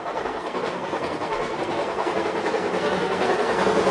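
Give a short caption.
A train running on rails, its wheels clicking and rattling over the track.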